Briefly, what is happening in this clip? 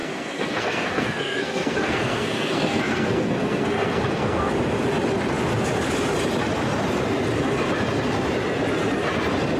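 Double-stack intermodal freight train of container well cars passing close by, with a loud, steady rumble of steel wheels on rail and clatter over the rail joints.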